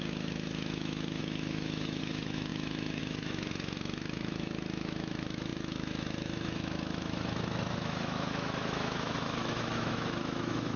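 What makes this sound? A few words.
lawn tractor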